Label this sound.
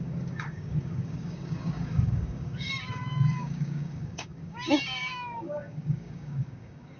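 cat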